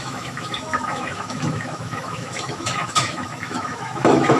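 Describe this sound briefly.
Coconut-milk broth with milkfish bubbling at a simmer in a wok.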